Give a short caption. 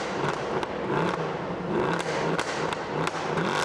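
Mercedes C63 AMG's 6.2-litre V8 revved repeatedly in a tunnel.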